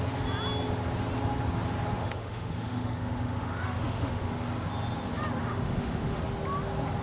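Steady low rumble of vehicle traffic with a droning engine hum that shifts in pitch a couple of times, and short high chirps scattered over it.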